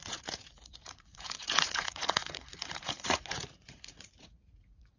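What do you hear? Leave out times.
A Magic: The Gathering Modern Horizons booster pack's foil wrapper being torn open and crinkled by hand.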